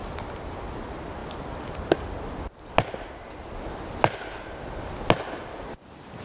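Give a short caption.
Chopping.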